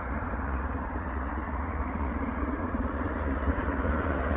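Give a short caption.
Steam locomotive hauling a passenger train, working hard under large exhaust plumes.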